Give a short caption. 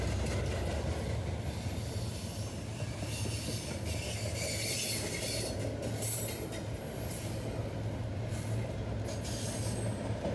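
Double-stack intermodal freight train's cars rolling past with a steady rumble and clatter of steel wheels on rail.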